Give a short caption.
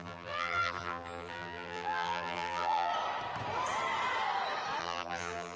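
Live basketball play on a hardwood court in a large, echoing gym: the ball bouncing, sneakers squeaking in short gliding chirps, with voices calling on the court.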